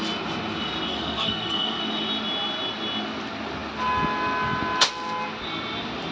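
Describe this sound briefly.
Steady background traffic noise.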